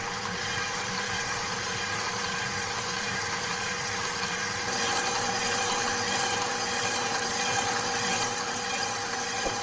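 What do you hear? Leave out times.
Electric stand mixers running steadily as they beat cake batter and whip a white mixture: a KitchenAid Professional stand mixer and a larger commercial planetary food mixer. It is a continuous motor hum with a steady whine, and its pitch and brightness change a few times.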